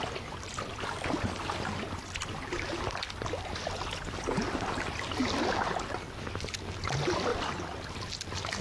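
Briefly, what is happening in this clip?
Kayak paddle strokes in calm sea water.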